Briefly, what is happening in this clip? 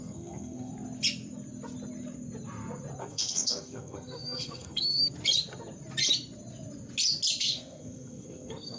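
Canary fluttering and hopping about its cage.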